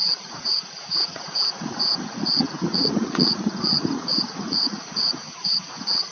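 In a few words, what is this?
cricket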